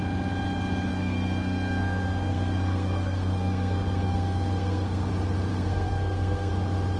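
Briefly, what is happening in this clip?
Tractor-driven PTO pressure pump running steadily under power, a constant low engine hum with a steady high whine over it.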